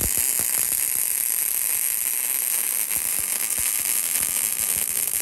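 MIG welding arc laying a bead on steel: a steady, dense crackle with many sharp pops, which cuts off abruptly at the end as the trigger is released.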